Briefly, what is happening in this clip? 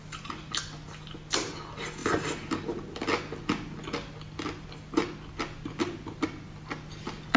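Close-up chewing and wet mouth sounds of eating a soft, grape-shaped taro jelly dessert with a cream filling: many small irregular clicks and smacks, a few sharper ones.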